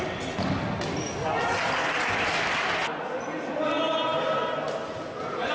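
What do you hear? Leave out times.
A futsal ball being kicked and bouncing on a wooden indoor court, with players shouting to each other; the sports hall echoes.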